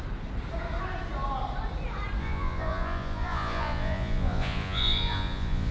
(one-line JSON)
{"title": "Sec., Beitou Rd., Beitou Dist., Taipei City - MRT train sounds", "date": "2015-07-30 19:08:00", "description": "under the track, MRT train sounds\nPlease turn up the volume a little. Binaural recordings, Sony PCM D100+ Soundman OKM II", "latitude": "25.13", "longitude": "121.50", "altitude": "10", "timezone": "Asia/Taipei"}